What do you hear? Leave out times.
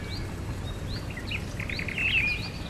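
Birdsong.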